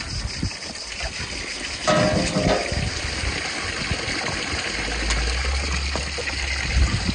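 Crickets chirping steadily, with a brief louder scrape about one and a half seconds in.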